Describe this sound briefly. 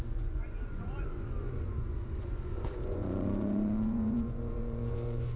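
Car engine heard from inside the cabin, accelerating hard through the gears: the pitch climbs, breaks at each shift and climbs again, in several bursts with lift-offs between them. A few sharp pops come as the throttle closes, the backfiring the driver thinks comes from extra exhaust back pressure and a slightly rich tune.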